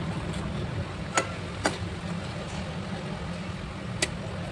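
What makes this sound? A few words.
ladle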